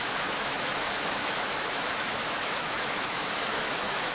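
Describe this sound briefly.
Steady rain ambience.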